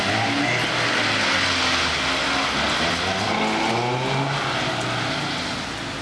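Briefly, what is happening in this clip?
Scion FR-S flat-four engine revving up and down as the car is driven hard through autocross cones on wet pavement.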